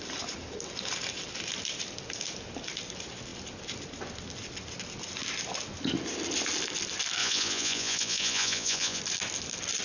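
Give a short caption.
Cigarette rolling paper and crumbled dry tobacco crinkling and rustling faintly under the fingers as a cigarette is hand-rolled.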